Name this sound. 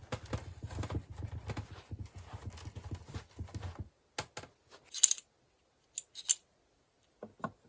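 wood handling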